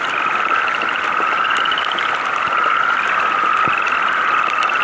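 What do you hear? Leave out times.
Frogs croaking in a steady chorus.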